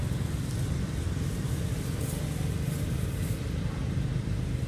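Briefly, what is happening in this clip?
A steady low engine rumble with no break and no animal calls.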